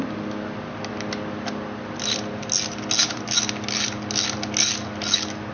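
Hand socket ratchet clicking in short strokes, about two a second, from about two seconds in, after a few faint ticks. It is loosening the connecting-rod bolts inside a Briggs & Stratton cast-iron engine's crankcase.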